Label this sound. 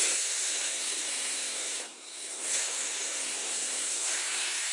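air blow gun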